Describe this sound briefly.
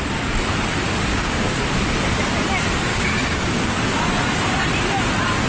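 Steady rushing noise of ocean surf at the beach, with indistinct voices talking in the background.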